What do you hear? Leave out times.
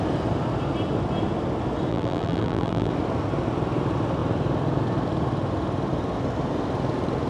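Steady road noise of scooter and car traffic heard while riding through a city street, with short high horn beeps a few times.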